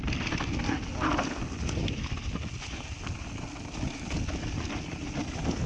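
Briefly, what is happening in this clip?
Wind buffeting the microphone of a camera riding on a mountain bike, with the tyres rolling over snow and scattered clicks and rattles from the bike.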